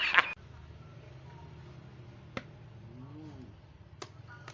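A man's loud hearty laughter from an inserted film clip, cutting off abruptly about half a second in. After it, a quiet room with a few faint clicks as a wooden box is handled.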